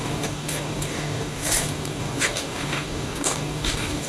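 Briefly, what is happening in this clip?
Paper and cardstock being handled and shifted on a cutting mat: scattered short rustles and light ticks.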